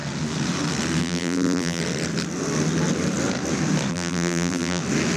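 Racing ATV (quad) engines revving up and down as the quads ride the dirt supercross track, the pitch rising and falling with the throttle.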